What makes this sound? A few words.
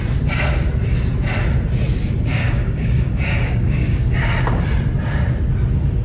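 breathing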